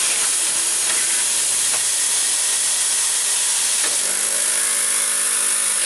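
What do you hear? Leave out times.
Electroimpact E6000 automated fastening machine cycling through lockbolt installations over a steady air-like hiss.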